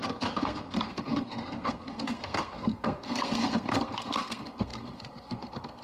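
A Funko Pop's cardboard box and clear plastic insert being handled: a dense, irregular run of crinkles, taps and clicks.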